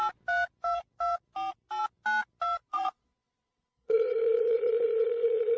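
Touch-tone phone keypad dialing: about nine quick two-pitch beeps, roughly three a second. After a pause of about a second comes a loud, steady low phone-line tone.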